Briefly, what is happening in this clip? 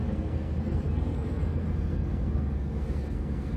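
Steady low rumble of road noise from inside a moving car, mixed with a Hankai tramcar running on the street track alongside.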